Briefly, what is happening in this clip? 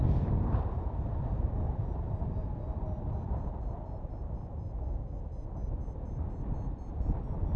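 Wind rushing over a camera microphone during paraglider flight.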